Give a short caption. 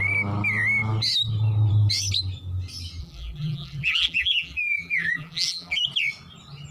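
Oriental magpie-robin (kacer) singing.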